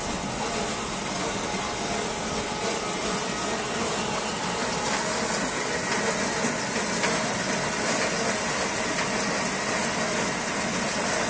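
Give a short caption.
Mobile apple mill and press running steadily, grinding apples into pulp, with an even mechanical hum.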